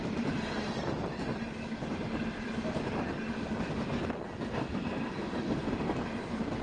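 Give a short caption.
Empty coal hopper cars of a CSX freight train rolling past, wheels clacking over the rail joints over a steady hum.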